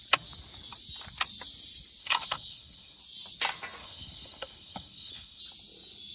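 A steady high insect chorus, with a few sharp clicks and knocks in the first four seconds as a phone is handled up against a rifle scope's eyepiece.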